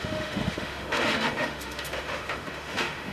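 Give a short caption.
Tracked hydraulic excavator running with a steady low engine drone, with metal clanks and rattles a few times.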